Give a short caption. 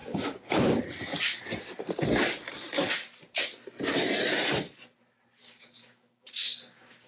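Cardboard shipping box being cut open and handled: irregular scraping and rustling of cardboard with a few knocks, broken by short pauses.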